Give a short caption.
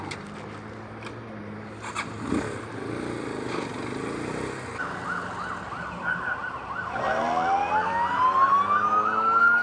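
An engine runs steadily.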